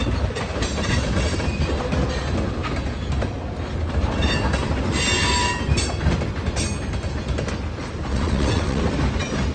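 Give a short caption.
Freight cars of a manifest train rolling past close by: a steady rumble of steel wheels on the rail.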